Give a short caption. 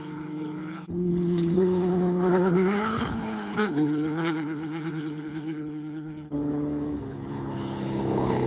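Off-road race car engines running hard as the cars pass, their pitch rising and falling.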